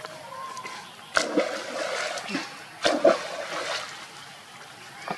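Water splashing as a small macaque swims and thrashes through a muddy pool, with two loud splashes, about one and two and a half seconds in.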